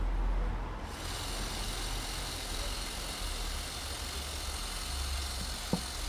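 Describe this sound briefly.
Street noise.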